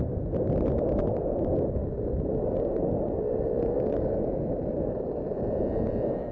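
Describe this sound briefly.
Heavy wind buffeting on a helmet-mounted action camera, mixed with the rumble of the quad being ridden, as it runs across rough ground.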